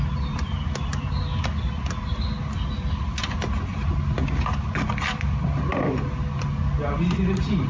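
Light clicks and taps from a clear plastic bleed hose being handled on the clutch slave cylinder, with one sharper click about five and a half seconds in, over a steady low hum.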